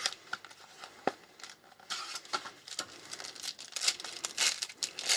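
Foil wrapper of a trading-card pack being torn open and crinkled by hand: faint, irregular crackling that gets busier about halfway through.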